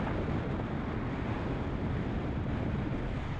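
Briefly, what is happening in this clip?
Steady wind rush on a hood-mounted action camera's microphone, mixed with road and tyre noise from a car driving along.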